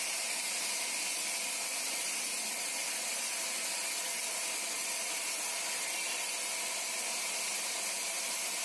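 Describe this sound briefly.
Sawmill band saw ripping a log lengthwise: a loud, steady noise of the blade running through the wood, strongest in the high pitches.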